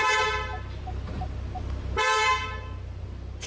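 Vehicle horn honking twice, about two seconds apart, over a steady low rumble of traffic.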